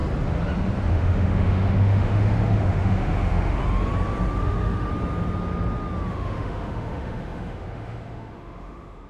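An emergency-vehicle siren wailing, its pitch sliding slowly down, up, holding, and down again, over a steady low rumble and hiss, all fading out toward the end.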